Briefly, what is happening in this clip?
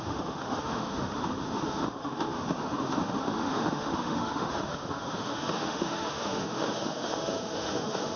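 Steady rushing noise of a one-dog sled speeding downhill over snow, runners hissing with wind on the microphone.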